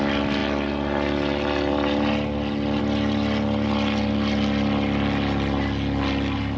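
Propeller engine of a World War I-style biplane droning steadily overhead as it flies past.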